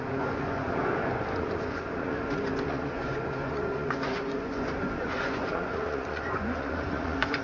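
Chairlift machinery running with a steady hum of several constant tones, with a few sharp clicks.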